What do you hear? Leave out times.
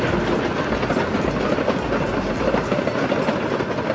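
Durango & Silverton narrow-gauge steam train's passenger cars rolling past, a steady rumble of wheels on rails.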